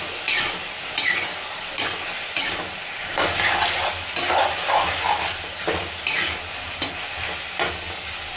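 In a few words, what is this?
frying food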